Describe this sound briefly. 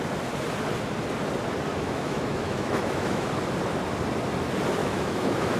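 Steady rushing of wind and water: wind buffeting the microphone over the wash of the river, slowly growing louder.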